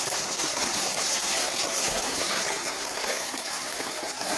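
Water splashing and churning as a dense shoal of large fish jostles and snaps at the surface for thrown feed, a steady crackle of many small splashes.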